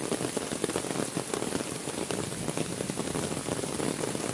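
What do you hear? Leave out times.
Heavy rain falling steadily on a muddy path, puddles and leaves, a dense, even patter with many single drops striking close by.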